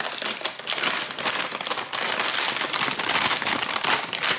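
Metallised anti-static bag crinkling and crackling as it is unsealed and handled.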